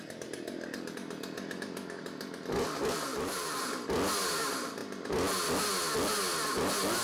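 Poulan Wood Shark two-stroke chainsaw running: first a fast idle, then revved repeatedly from about two and a half seconds in, the engine speed rising and falling in quick throttle blips as the chain spins.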